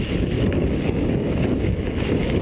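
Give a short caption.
Mountain bike riding over a snowy, rocky dirt trail: steady rumble of the tyres and rattle of the bike, picked up by a handlebar-mounted camera, with occasional sharp knocks.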